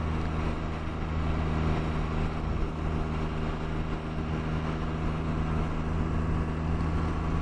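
Can-Am Spyder three-wheeled motorcycle's engine running steadily while riding, a constant low drone with wind and road rush over the onboard microphone.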